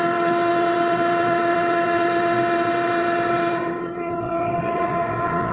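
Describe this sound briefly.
Millzon double-chamber pulverizer running with a steady, multi-tone motor whine.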